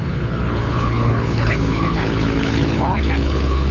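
Motorcycle engine idling steadily close by, with road traffic noise.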